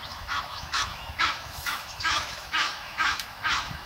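A bird giving a run of short, repeated calls, about two or three a second.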